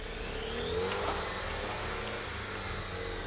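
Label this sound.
car engine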